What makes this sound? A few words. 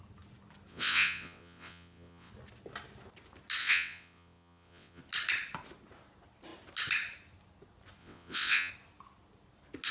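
clicker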